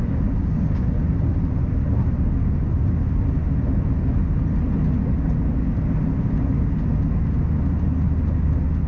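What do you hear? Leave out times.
Steady low rumble of a Taiwan Railway Puyuma Express tilting electric train running along the line.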